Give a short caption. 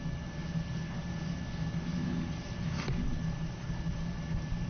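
Steady machine hum with a thin high tone over it, and a few scattered knocks and clicks.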